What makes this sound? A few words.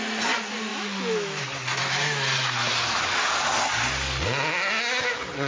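rally car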